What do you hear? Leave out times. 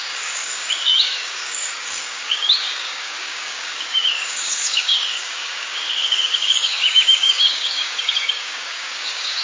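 Several birds chirping and singing all through, short quick calls and gliding notes over a steady hiss.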